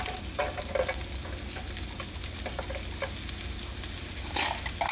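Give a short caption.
Chopped spring onion and raw fish fillets sizzling in hot oil in a frying pan.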